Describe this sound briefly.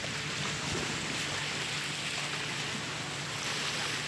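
Steady lakeside ambience: small waves lapping on a stony shore and wind on the microphone, with a faint low hum underneath.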